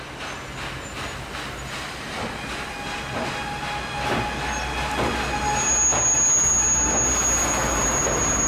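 SY-class 2-8-2 steam locomotive working a train, its exhaust beating in a steady chuff that grows louder. A thin, high, steady squeal, likely the wheels grinding on the curve, joins about halfway through.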